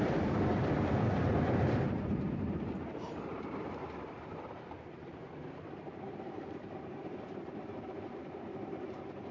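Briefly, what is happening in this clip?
Ryko SoftGloss Maxx 5 rollover car wash working over the car, heard from inside the cabin: a steady rush of water spray and wash machinery on the body.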